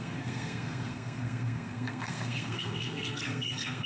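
A small bird chirping, short high calls repeated several times from about two seconds in, over a low steady hum.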